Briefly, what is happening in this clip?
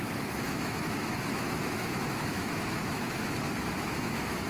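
Steady rushing noise, even and loud.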